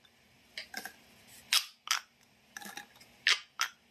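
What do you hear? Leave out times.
Plastic pop tubes being stretched and squashed by hand, their ribbed folds snapping open and shut in an irregular run of sharp pops and clicks. Several louder snaps stand out among quicker clusters of smaller clicks.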